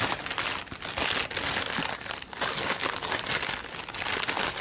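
Clear plastic bags crinkling in uneven bursts as small zip-lock bags of round diamond painting drills are handled and shifted inside a larger plastic bag.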